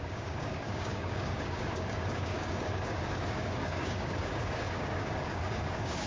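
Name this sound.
salt harvester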